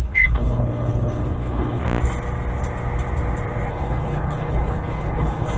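A microwave oven's short keypad beep, then the oven starting up and running with a steady hum while a DVD heats inside. There is a single sharp click about two seconds in.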